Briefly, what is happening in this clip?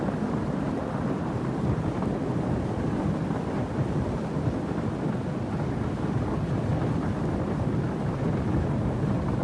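Boat hull pushing through broken ice: a steady, dense crunching and grinding of ice against the hull, low and loud.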